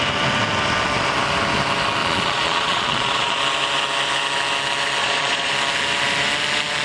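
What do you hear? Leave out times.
Propeller motors of a remote-control blimp running steadily.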